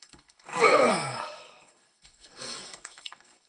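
A man sighs once, loudly, his voice falling steadily in pitch. A quieter hissing sound follows a little after two seconds in.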